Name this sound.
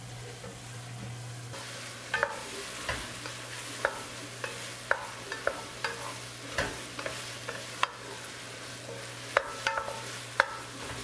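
frying sausage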